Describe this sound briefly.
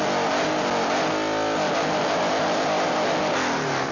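Two Harley-Davidson V-twin motorcycles revved hard together in an exhaust rev-off, the engines held high and wavering in pitch.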